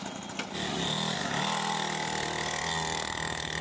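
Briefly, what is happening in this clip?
Single-cylinder engine of a 49cc petrol mini dirt bike running as the rider pulls away.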